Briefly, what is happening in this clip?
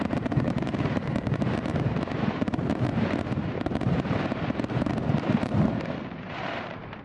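Fireworks display: many shell bursts overlapping in a dense, unbroken barrage.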